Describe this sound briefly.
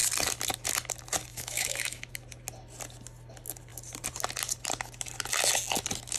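Foil wrapper of a Topps Merlin soccer trading-card pack being torn open and crinkled, in irregular bursts.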